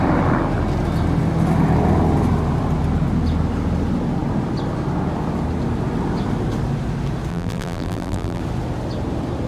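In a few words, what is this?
outdoor ambience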